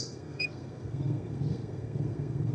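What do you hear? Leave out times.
A caged white-eye (pleci) singing in rapid, high chattering bursts.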